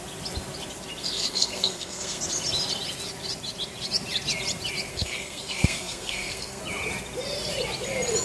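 Bumblebees buzzing in a flowering shrub as a low steady hum, under songbirds chirping and twittering, with a run of quick falling notes in the middle. Low cooing calls come in near the end.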